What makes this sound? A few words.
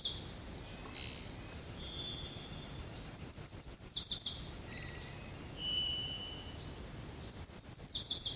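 bird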